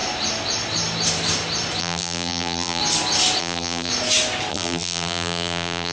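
A small bird chirping in a quick, even series of short high chirps, about five a second, pausing in the middle and starting again near the end, over a low steady hum. There is a single knock about five seconds in.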